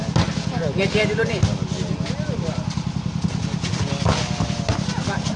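Volleyball being struck by hands during a rally: four sharp slaps, about half a second in, just before two seconds, and a quick pair around four and a half seconds. Faint shouting of players in the first two seconds, over a steady low drone.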